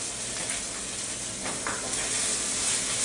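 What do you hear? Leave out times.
Ground ham and sausage filling sizzling steadily in a nonstick frying pan as it cooks down dry.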